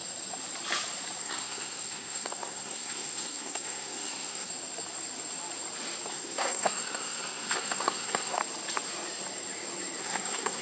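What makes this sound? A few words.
ambient noise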